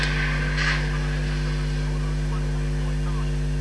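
Steady electrical mains hum with a faint hiss under it, and a small faint noise about a second in.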